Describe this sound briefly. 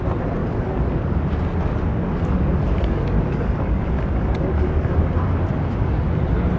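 Steady outdoor background noise with a low rumble and indistinct voices of people around.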